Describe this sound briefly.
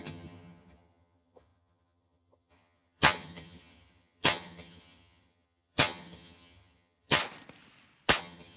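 AR-15-pattern rifle firing semi-automatic.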